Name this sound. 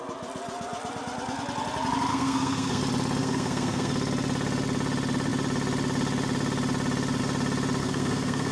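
air compressor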